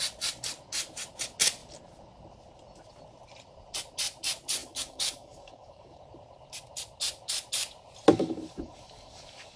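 Aerosol brake parts cleaner sprayed onto a motorcycle's front brake caliper in quick short bursts, about four a second, in three runs: at the start, around three and a half seconds in and around six and a half seconds in. A single loud knock follows about seven and a half seconds in.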